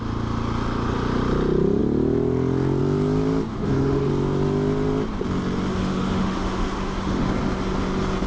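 Husqvarna 701 Supermoto's big single-cylinder engine accelerating: its pitch climbs through the gears with two short breaks for upshifts, about three and a half and five and a half seconds in, then settles to a steady cruise. Wind rushes over the helmet camera throughout.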